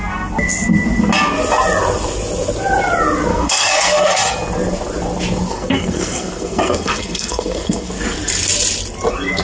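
Metal kitchenware clatter: an aluminium pot lid is handled and lifted off with clinks and scrapes, then a steel bowl clinks against the pot rim as rice is tipped into the boiling broth near the end.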